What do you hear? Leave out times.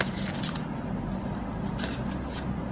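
Intermittent rustling, scraping and light clicks of packaging being handled: a fabric pouch, a paper leaflet and a USB cable, over a steady low hum.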